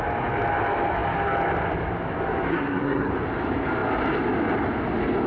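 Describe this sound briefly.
Jet engines of a Boeing 777-200ER at take-off power as it climbs away: a loud, steady rush with a tone that slides slowly lower.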